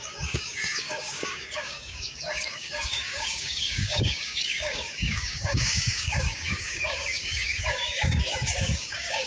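Outdoor ambience of many small birds chirping and twittering, with a few low thumps on the microphone, the loudest about four seconds in and again near the end.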